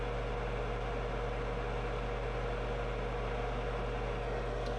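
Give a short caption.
Steady electrical hum with hiss, unchanging throughout.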